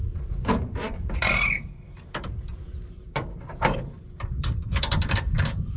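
Hood of a 1989 Toyota 4Runner being opened and propped up: a series of sharp metal clicks and knocks from the latch and the prop rod, with a brief squeak as the hood lifts, over a low rumble of wind on the microphone.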